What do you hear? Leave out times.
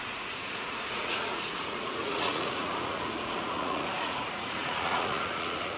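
Jet aircraft engine noise, a steady rushing sound that grows gradually louder.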